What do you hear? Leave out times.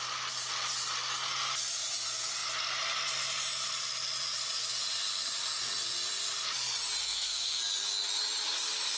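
Angle grinder with a fine flap disc grinding weld spatter off welded steel, running continuously, its high whine wavering in pitch as the disc bears on the metal.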